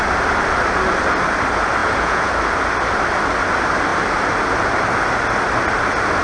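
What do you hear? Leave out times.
River water rushing steadily over a low weir and rocks, with a low rumble underneath.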